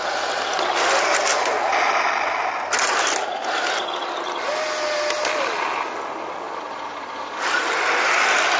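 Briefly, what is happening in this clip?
Heng Long radio-controlled model tank driving on asphalt: a steady whir of its small gear motors and plastic tracks, with a few sharp clicks.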